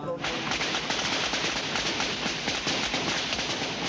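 Sustained rapid gunfire, shots packed so close together that they run into one continuous volley, starting about half a second in.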